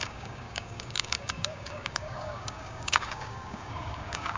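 Scissors snipping through the shell of a giant freshwater prawn (golda chingri): a string of sharp, irregular clicks and crunches, the loudest a little after three seconds in.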